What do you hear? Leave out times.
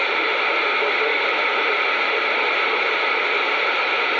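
Steady static hiss from a CB radio's speaker between transmissions, band-limited and even, with no voice on the channel.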